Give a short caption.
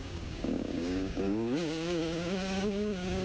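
KTM 125 two-stroke motocross engine revving hard, its pitch climbing and falling back several times as the rider gets on and off the throttle, heard from a helmet-mounted camera.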